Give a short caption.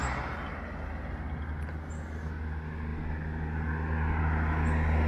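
Road traffic.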